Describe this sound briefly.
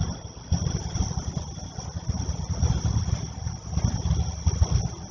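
Gusty wind buffeting the microphone, an uneven low rumble that swells and eases from moment to moment. Night insects chirr steadily in two high tones behind it.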